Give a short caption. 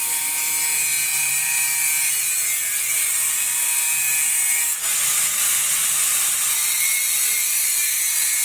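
Handheld electric angle grinder grinding metal, a loud steady hiss with the motor's whine wavering as the disc bites, easing off briefly a few times.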